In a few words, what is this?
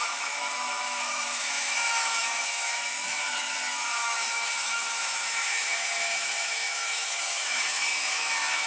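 hand saw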